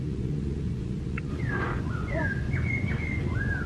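A bird sings a short run of clear whistled notes, several sliding down in pitch, starting about one and a half seconds in, over a steady low rumble.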